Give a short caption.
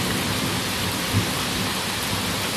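Heavy rain falling steadily in a forest thunderstorm.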